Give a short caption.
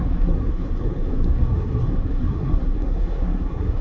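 Steady low rumble of a car's tyres and engine while driving, heard from inside the cabin.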